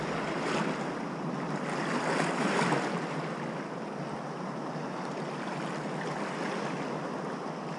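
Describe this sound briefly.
Shallow sea water washing and lapping in slow swells.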